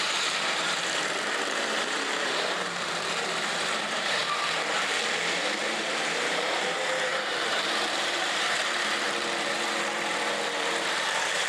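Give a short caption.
Several demolition derby cars' engines running and revving together, their open exhaust stacks sticking up through the hoods, as the cars push and ram one another. The sound is a continuous, loud roar with engine notes rising and falling throughout.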